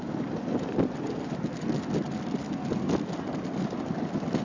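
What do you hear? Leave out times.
Ride noise from small-wheeled electric scooters and skateboards rolling over asphalt and paving: a steady rumble with sharp knocks and rattles at uneven intervals as the wheels hit joints and bumps, with wind on the microphone.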